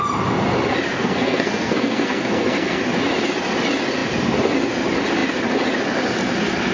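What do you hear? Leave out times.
Passenger train passing through a station at speed close by.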